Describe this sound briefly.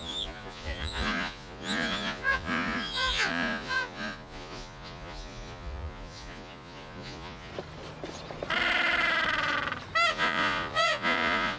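Gentoo penguins braying.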